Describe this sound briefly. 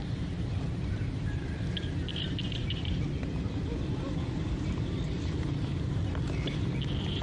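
Outdoor ambience: a steady low rumble.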